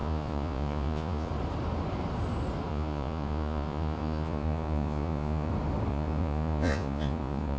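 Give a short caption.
Steady roar of an Airbus A380's engines and rushing air as heard inside the cabin in flight.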